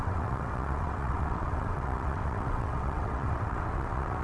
I decided to capture the natural sound of a morning in Amherstburg. I chose to record in the middle of a field to eliminate artificial sound from people.